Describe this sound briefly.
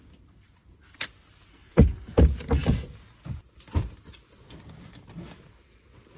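Gear being loaded into the cargo area of a Honda Freed+: irregular knocks, bumps and rustling as items are set down.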